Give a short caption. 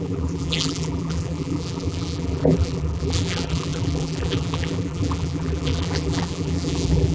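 Silicone spatula folding and mashing thick, wet hot-process soap batter in a stainless steel pot while liquid is poured in, giving soft wet squishing and scraping over a steady low hum.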